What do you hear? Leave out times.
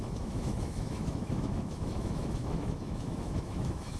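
Steam train running along the line: a steady rumble of wheels on the track, with wind buffeting the microphone mounted on top of the locomotive.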